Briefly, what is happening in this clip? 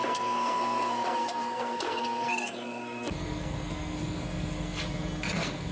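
Heavy machinery lifting a steel truss: a steady mechanical whine with sharp metallic clicks and knocks.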